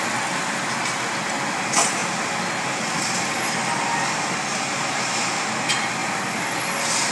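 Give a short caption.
Steady outdoor city noise, a low rumble and hiss with a few brief swells.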